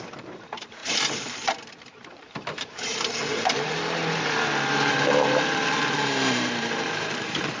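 A few knocks and sharp clicks, then an engine starts about two and a half seconds in and keeps running, its pitch wavering and dipping a little.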